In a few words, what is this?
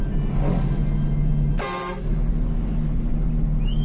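bus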